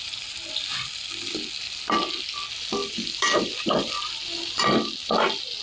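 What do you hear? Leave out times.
A steel spatula scrapes and clicks against an aluminium kadai as pieces of brinjal in a thick chilli masala are turned over. Under it is a soft, steady sizzle of the frying.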